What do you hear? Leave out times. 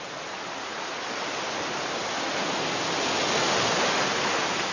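Sea surf breaking and washing up on a beach, rising and falling in slow swells.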